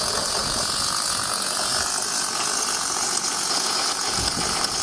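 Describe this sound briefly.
Steady mechanical background noise.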